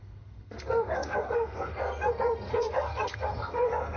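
Dogs barking and yapping in quick succession, starting just under a second in and keeping on without a break.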